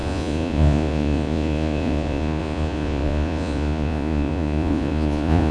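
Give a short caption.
Freight train of enclosed autorack cars rolling steadily past: a continuous rumble of wheels on rail with a steady low hum.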